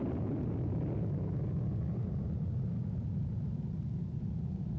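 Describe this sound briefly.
Lockheed SR-71A Blackbird's Pratt & Whitney J58 jet engines at takeoff power in afterburner, through the takeoff run and climb-out.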